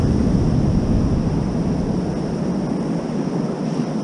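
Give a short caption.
Ocean surf and foaming whitewater rushing around a camera at the water's surface, with wind buffeting the microphone.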